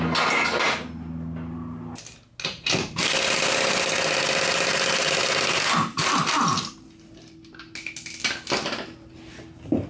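Impact wrench hammering steadily for about three seconds, loosening a wheel's lug nuts to take the tire off. Short metallic knocks and clinks come before and after it.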